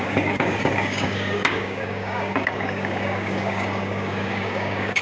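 Metal hand grater scraping a chocolate bar and tapping against a steel ice-cream cold plate, with scattered sharp knocks, the strongest about one and a half, two and a half and five seconds in. A steady low hum runs underneath.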